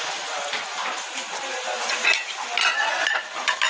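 A handful of light clicks and taps from small hard objects on a tabletop, over a faint steady hiss. The clicks come close together in the second half.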